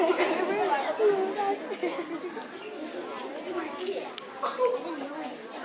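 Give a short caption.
Audience chatter.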